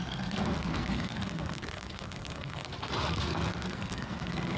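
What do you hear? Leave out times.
Side-loading garbage truck with its engine speeding up as the hydraulic arm cycles.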